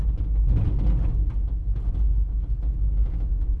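1971 Chevrolet pickup's big-block V8 running as the truck drives slowly, a steady low rumble heard from inside the cab, swelling briefly about a second in.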